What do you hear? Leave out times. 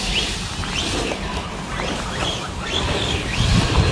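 Losi Lasernut RC truck's brushless electric motor whining up and down in pitch as the truck speeds up and slows, over a steady rushing noise.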